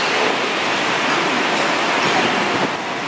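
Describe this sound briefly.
Steady din of a busy dining hall: many distant voices blurred into an even wash of noise, without clear words.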